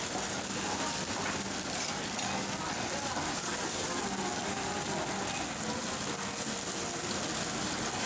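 Kobe beef trimmings sizzling on a wire mesh over a charcoal fire, fat flaring up under the meat, a steady hiss.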